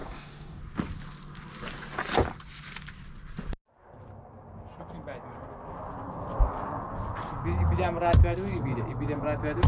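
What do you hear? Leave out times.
Scattered knocks, clicks and scrapes of stones and earth being worked by hand and shovel.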